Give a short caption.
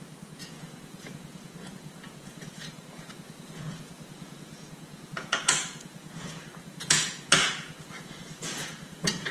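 Irregular metallic clinks and knocks of a steel pry bar and tools against a car's lower control arm and suspension as the arm is levered and wiggled to line up its bolt holes.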